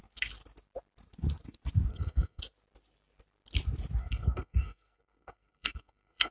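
Close-miked chewing of a mouthful of rice and hilsa fish, with wet mouth clicks and smacks coming in bouts of about a second, separated by short pauses.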